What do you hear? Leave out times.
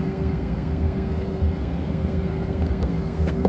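Airliner cabin noise: a steady engine drone with a deep rumble and a constant mid-pitched hum.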